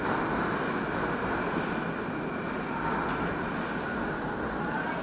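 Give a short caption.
Moscow metro station din: the steady rumble of a metro train running in the station.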